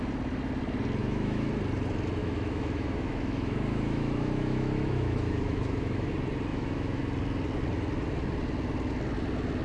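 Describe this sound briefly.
ATV (quad bike) engine running steadily under the rider, its pitch wavering up and down a few times as the throttle changes.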